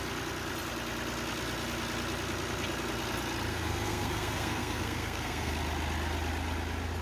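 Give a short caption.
Ghazi tractor's diesel engine running steadily under load while pulling a plough through a stubble field, its engine note shifting a few times.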